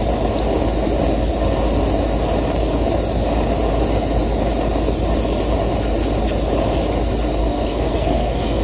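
Butane micro torch running steadily, its flame held on a fine silver wire ring to heat it to fusing temperature.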